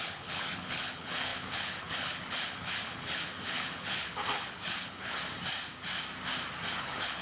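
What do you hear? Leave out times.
C11-class steam locomotive (C11 325) running, heard from a car driving alongside: a rapid, even beat of exhaust chuffs over road and wind noise.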